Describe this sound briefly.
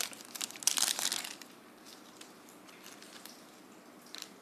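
Metallic foil wrapper of a Magic: The Gathering booster pack crinkling and tearing as it is pulled open by hand.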